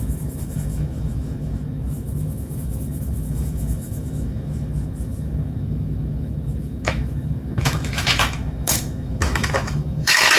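Marker tip scratching faintly on paper as a square is coloured in, then a few sharp clicks and, near the end, a loud clatter of a 12-sided and a 6-sided die rolling through a dice tower.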